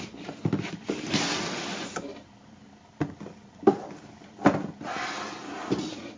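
Cardboard sliding and scraping as a boxed item is pulled out of its cardboard carton, with several light knocks of cardboard on the table.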